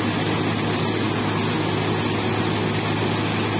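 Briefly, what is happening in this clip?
Diesel engine of an FRM-85F track formation rehabilitation machine running steadily as the machine creeps along the track, a constant low hum with a broad mechanical din over it.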